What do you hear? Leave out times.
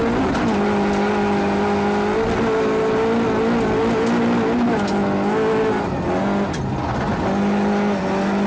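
Rally car engine heard from inside the cockpit, pulling hard at high revs on a gravel stage, its pitch climbing and dropping with throttle and gear changes, with sharp knocks from the gravel.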